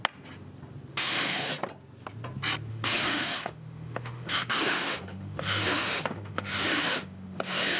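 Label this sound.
scraper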